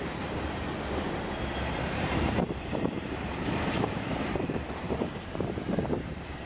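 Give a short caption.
Double-stack container well cars of a freight train passing close at speed: the steady rumble of steel wheels on rail with clickety-clack over the rail joints.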